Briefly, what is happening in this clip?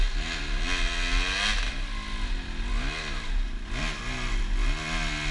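Enduro dirt bike engine revving up and down several times as the throttle is worked on a rocky climb.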